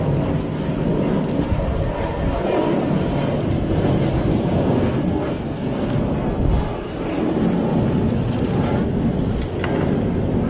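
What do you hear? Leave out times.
Steady wind buffeting the camera microphone, a continuous low rumble.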